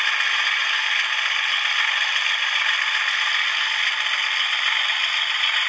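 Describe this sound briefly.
Model Class 37 diesel locomotive and its hopper wagons running along model track with a steady rattling and clattering.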